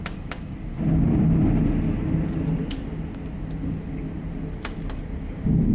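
Thunderstorm heard from inside a building through window glass: a low rumble of thunder swells up about a second in and another near the end, over a steady low drone, with a few sharp ticks scattered through.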